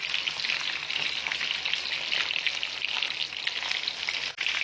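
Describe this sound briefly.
Battered chicken pieces deep-frying in hot oil: a steady, dense sizzle and crackle, broken by two very short gaps.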